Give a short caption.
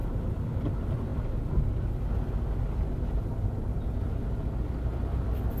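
Steady low rumble of a car driving slowly in city traffic, heard from inside the cabin.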